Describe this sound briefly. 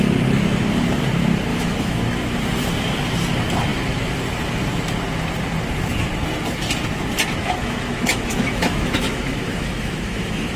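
Road traffic running past close by.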